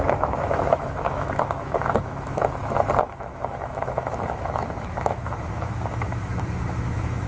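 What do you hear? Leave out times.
Vehicle driving slowly along an unpaved forest road: a steady engine hum under dense crackling and popping of stones under the tyres.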